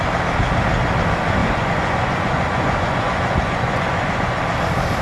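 Diesel engine of a stopped coach bus idling steadily.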